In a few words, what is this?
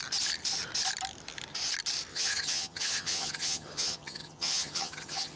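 spray paint can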